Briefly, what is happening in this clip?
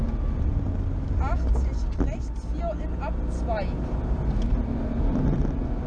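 BMW rally car's engine heard from inside the cabin at full stage pace, revs rising and falling with the bends.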